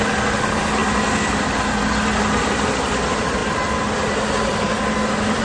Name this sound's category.
Sound effects > Other mechanisms, engines, machines